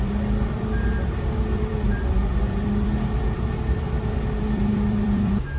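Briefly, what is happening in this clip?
Diesel transit bus engines across three cuts.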